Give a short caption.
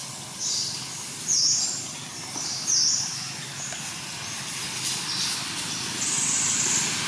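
Forest ambience: a steady hiss that grows slowly louder.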